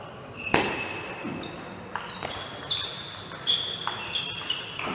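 Table tennis rally: the ball clicking sharply off the bats and table, a loud hit about a second in and then a quick run of clicks about every half second, echoing in a large hall.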